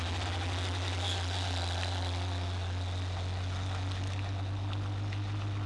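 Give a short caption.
Heavy diesel coal dump truck engine running hard as the truck labours past on a muddy haul road, its low note held steady with a slight rise in pitch.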